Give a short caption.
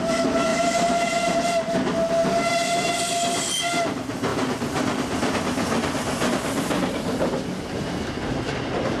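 Steam locomotive hauling a goods train approaches.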